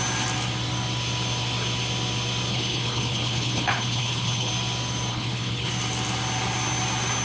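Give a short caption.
Table saw running steadily, its blade cutting angled escapement kerfs in wooden plane blanks pushed through on a sled jig.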